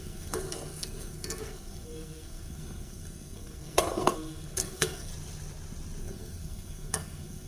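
Idli pieces deep-frying in hot oil with a steady sizzle, while a perforated steel skimmer lifts them out and clinks against the stainless steel pan several times, loudest about three and a half and four and a half seconds in.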